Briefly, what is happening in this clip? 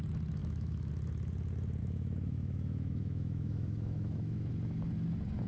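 Harley-Davidson motorcycle's V-twin engine running steadily at road speed.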